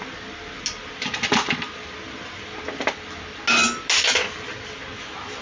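Small metal clinks and clicks as long-nose pliers and metal BNC connector parts are handled: a single click, a quick cluster of clinks, then two sharper, louder clinks a little past the middle.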